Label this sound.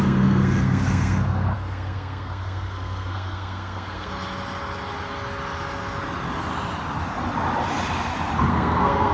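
crossing bell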